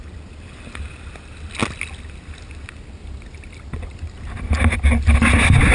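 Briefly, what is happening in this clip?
Shallow seawater lapping and splashing around a partly submerged camera at the water's edge: a muffled low rumble.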